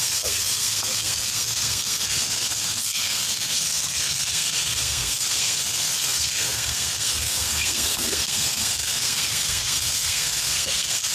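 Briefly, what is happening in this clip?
Asparagus, snow peas and onion sizzling as they sauté in a wok, stirred with a spoon, with a few light clicks of the spoon against the pan.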